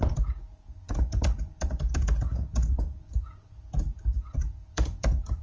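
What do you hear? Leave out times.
Typing on a computer keyboard: keys clicking in irregular bursts with short pauses between them, over a faint steady hum.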